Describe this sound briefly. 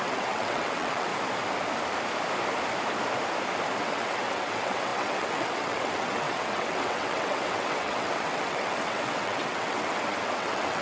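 Steady rushing of river water, an even unbroken hiss that holds at one level throughout.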